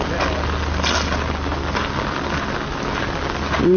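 Steady rain falling on gravel and flooded ground, with scattered light ticks. Near the end, a short loud pitched sound about half a second long cuts in, rising and then dipping slightly in pitch before stopping abruptly.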